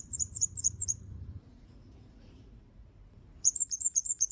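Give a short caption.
Kemade kepala merah (a red-headed flowerpecker) singing.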